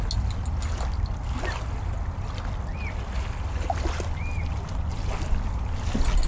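Wind rumbling on the microphone over the steady wash of sea water, with two short faint chirps about the middle.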